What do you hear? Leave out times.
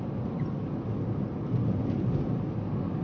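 Steady road and engine noise of a moving car, heard from inside the cabin.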